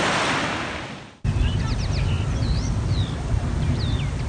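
Surf washing up a sand and shingle beach, fading away over the first second and a half. Then several short whistled bird calls rising and falling in pitch, over a low steady rumble.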